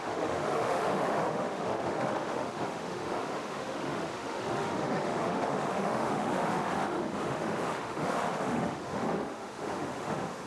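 Wind and road noise from a car driving on a wet road: an unbroken rushing rumble that swells and dips.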